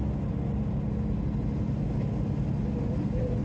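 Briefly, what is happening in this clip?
Peterbilt semi truck's diesel engine droning steadily at highway cruising speed, with tyre and road noise, heard from inside the cab.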